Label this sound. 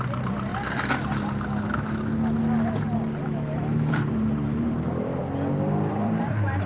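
car engine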